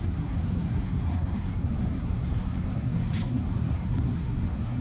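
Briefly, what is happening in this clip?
Steady low background rumble, like room hum or distant traffic, with a few faint clicks.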